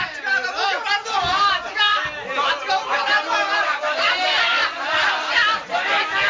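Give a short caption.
A crowd of voices shouting and calling out over one another, unbroken throughout, echoing in a large hall.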